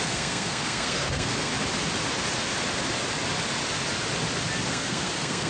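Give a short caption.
Heavy rain pouring steadily onto flooded, muddy ground, a constant even hiss.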